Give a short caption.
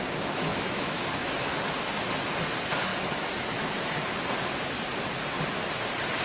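Vernal Falls pouring down its granite face: a steady, dense rush of falling water.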